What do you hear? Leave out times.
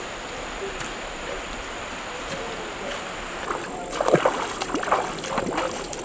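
Shallow river water running steadily over stones.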